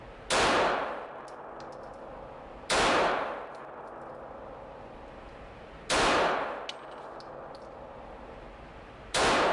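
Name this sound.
pistol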